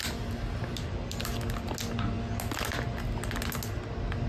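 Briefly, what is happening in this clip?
Foil-lined plastic wrapper of a cookie packet crinkling and crackling in the hands.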